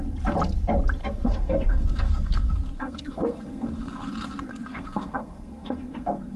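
Small waves lapping against the side of a jon boat in irregular light taps and slaps, with wind rumbling on the microphone for the first three seconds.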